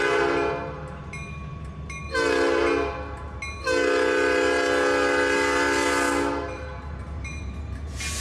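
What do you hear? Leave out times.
Diesel locomotive air horn blowing the grade-crossing signal, long, long, short, long, as the SD40-2 locomotive approaches, over the rumble of its engine. A crossing bell rings steadily underneath.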